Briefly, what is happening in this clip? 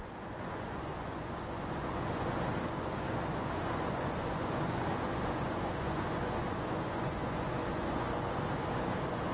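Sulzer Hydro Francis turbine unit running in its powerhouse.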